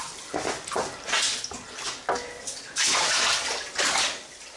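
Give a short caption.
A person wading through water in a flooded tunnel.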